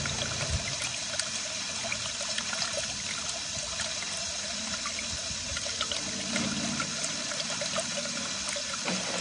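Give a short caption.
Water running from a fill pipe into a garden fountain's basin: a steady trickle and splash as the low basin refills.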